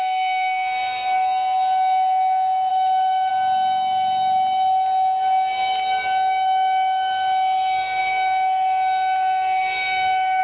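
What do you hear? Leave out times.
Federal Signal 2001-130 outdoor warning siren sounding a steady tone at full pitch during a test, heard from close beneath it. The pitch holds level throughout, and the loudness swells and eases slightly.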